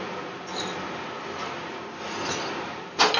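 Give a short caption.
A raw pheasant being handled and turned on a wooden cutting board while it is salted: a few short, faint rustles and squeaks.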